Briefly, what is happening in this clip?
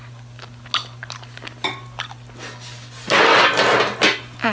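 Hard mint candy cane being sucked and bitten close to the microphone.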